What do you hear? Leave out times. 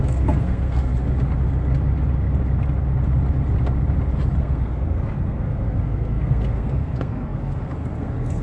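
Car cabin noise while driving.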